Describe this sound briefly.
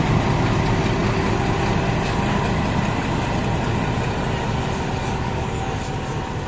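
Indian Railways WDS-6 diesel shunting locomotive engine running with a steady low rumble, heard from a passing train.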